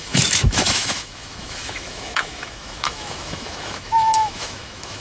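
A sharp click as the eagle trap is fired by radio control, then a brief rushing burst of noise and two small clicks. About four seconds in comes a short whistled call that falls slightly in pitch, and a second one starts near the end.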